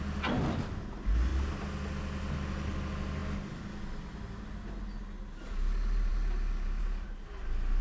cologne, mainzerstr, containerabholung
soundmap: köln/ nrw
einhängen und aufladen eines schuttcontainers, abfahrt des fahrzeuges nachmittags
project: social ambiences/ listen to the people - in & outdoor nearfield recordings
8 June 2008